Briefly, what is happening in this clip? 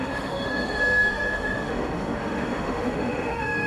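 Railway wheels squealing against the rails as a train passes.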